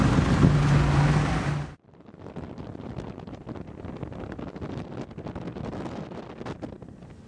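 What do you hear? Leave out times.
Motorboat engine running at speed, a steady low drone under the rush of wind on the microphone.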